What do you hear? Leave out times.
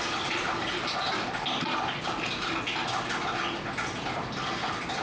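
Dry driftwood branches rustling and clicking as they are shifted and pushed into dry sand in a glass tank.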